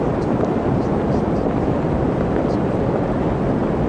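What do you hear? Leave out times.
Steady low rumbling noise, even and unchanging, the masking sound of a subliminal audio track, with a faint voice buried beneath it.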